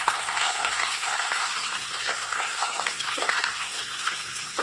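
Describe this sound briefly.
Freshly added raw jackfruit pieces deep-frying in hot mustard oil in an iron kadhai, a dense sizzle full of fine crackles.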